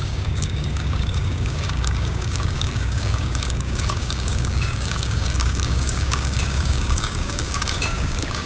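Spinning reel being cranked steadily with light ticking, reeling a small croaker in over low wind rumble on the microphone. Water splashes near the end as the fish comes to the surface.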